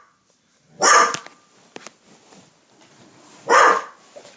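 A dog barking twice, single short barks about two and a half seconds apart.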